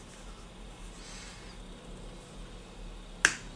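A single sharp click about three and a half seconds in, over quiet room tone with a steady low hum.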